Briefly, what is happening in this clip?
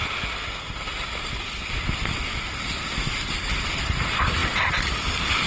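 Steady scraping hiss of a rider sliding down a packed-snow slope.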